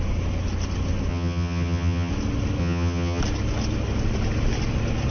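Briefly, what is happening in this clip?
Engine and tyre-on-road noise heard from inside a moving car's cabin: a steady low rumble, with a faint engine hum that drifts a little in pitch.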